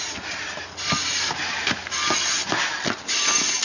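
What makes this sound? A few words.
footsteps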